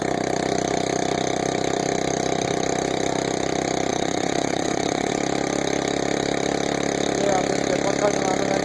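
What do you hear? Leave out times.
Small single-cylinder motorcycle engine running steadily at idle on a bench stand, rigged as the power unit for an air compressor.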